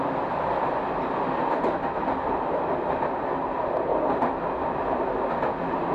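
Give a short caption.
Diesel train running along the track, heard from inside the cab: steady running and rolling noise with a steady whine, and a few clicks of the wheels over the rail joints.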